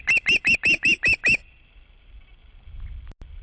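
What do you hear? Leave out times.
Osprey calling.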